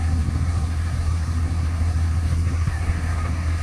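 An engine idling with a steady, even low drone.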